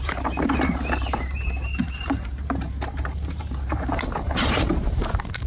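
Crinkling and tapping of a small packet being opened and handled, with a few short bird chirps about one and a half seconds in.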